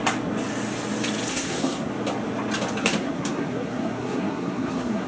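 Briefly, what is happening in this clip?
Kitchen counter and sink work: irregular clinks and knocks of dishes and utensils against a granite mortar, with a few short spells of running tap water, over a steady low hum.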